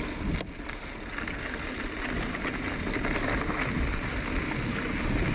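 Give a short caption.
Wind buffeting the handlebar camera's microphone while an electric mountain bike rolls along a dirt trail, with tyre and trail noise underneath.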